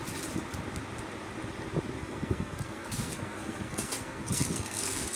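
Clear plastic packets rustling and crinkling in short bursts as they are handled, over steady background noise.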